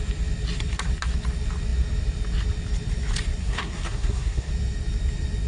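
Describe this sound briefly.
A steady low rumble throughout, with scattered soft clicks and rustles of paper and cardboard as a CD digipak, lyric sheet and booklet are handled.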